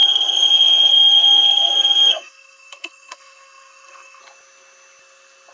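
Stepper motors on a CNC router's ball-screw axis drive the spindle carriage, a steady high-pitched whine that cuts off suddenly about two and a half seconds in. A few light clicks follow.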